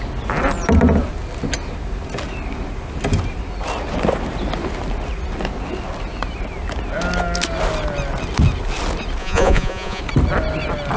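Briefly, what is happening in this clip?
Scattered knocks and clatter of fishing gear, a landing-net pole and a lip-grip tool, being handled against a plastic kayak, over a low steady rumble.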